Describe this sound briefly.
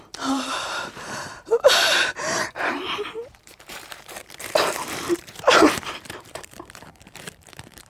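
A woman sobbing with gasping breaths while handling a plastic snack packet.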